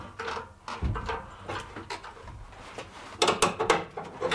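A run of short metal clicks and clunks, with a dull thump about a second in and a quick cluster of clicks near the end: hand work on a hand-pumped hydraulic engine hoist and in a car's engine bay during engine removal.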